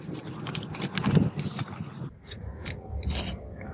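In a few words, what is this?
screwdriver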